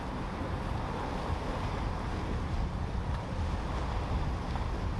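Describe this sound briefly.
Powerboats running hard through breaking inlet surf: a steady rush of waves and hull spray with a low engine rumble underneath, and wind buffeting the microphone.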